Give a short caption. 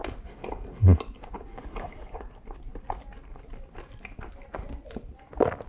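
Close-miked chewing of a mouthful of falafel waffle with lamb and cheese: soft crunches and small wet mouth clicks.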